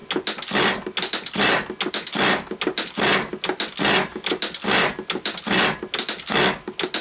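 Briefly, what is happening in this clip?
A small hand-cranked metal shaper cutting along the chain-drilled edge of a metal plate: the tool scrapes and clatters in a steady rhythm, stroke after stroke, with a long stroke and a fair bit of feed.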